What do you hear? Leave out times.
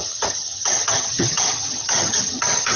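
Ground beef sizzling as it browns in a pan, with a utensil scraping and knocking against the pan as it is stirred.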